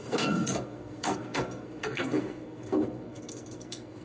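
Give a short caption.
Drafting tools handled on a drawing table.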